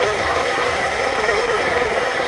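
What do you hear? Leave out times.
Bench drill press running while its bit bores into spalted beech, with a steady motor hum underneath.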